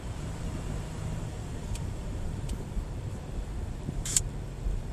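Car driving along a country road, heard from inside the cabin: a steady low rumble of engine and tyres, with a brief hiss about four seconds in.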